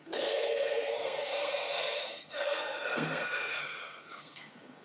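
A distressed man breathing heavily into his hands: two long, noisy breaths in a row, the first starting about half a second in.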